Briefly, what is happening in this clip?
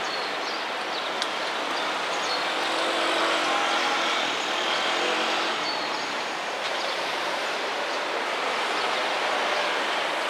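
Steady outdoor traffic noise from cars passing on a road beside the railway, swelling and fading gently, with no train passing.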